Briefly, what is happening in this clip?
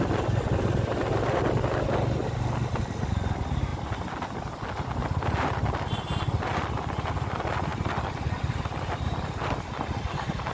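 Motorcycle engine running while riding in city traffic.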